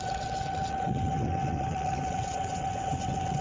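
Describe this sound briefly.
Boat engine running steadily: a low rumble under a constant high-pitched whine that holds one pitch throughout.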